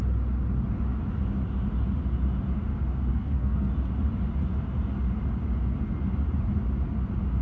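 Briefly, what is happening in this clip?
Running noise of a JR East E6 series Shinkansen train (set Z2, Hitachi IGBT traction inverters) on the move at a steady pace: a constant, heavy low rumble of wheels on rail and car body.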